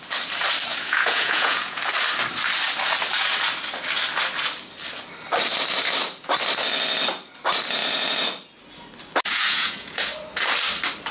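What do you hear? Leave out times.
A.P.S. UAR501B airsoft electric gun (AEG) firing: short bursts and single shots in quick succession.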